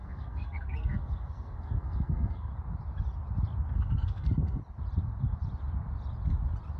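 Bulbuls chirping and twittering in short high notes, with a brighter run of rising chirps about half a second in, over a louder, irregular low rumble with thumps.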